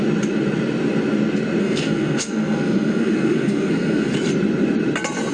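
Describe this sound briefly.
Gas-fired melting furnace's burner running with a steady roaring hiss. Over it come several sharp metal clinks from a steel T-bar knocking against the furnace lid.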